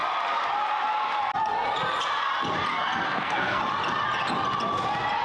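Basketball dribbled repeatedly on a gym floor amid steady crowd noise and voices, the thumps coming more often in the second half.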